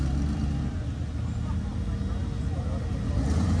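Audi R8's engine running at low speed as the car rolls past, a steady deep rumble that swells slightly near the end.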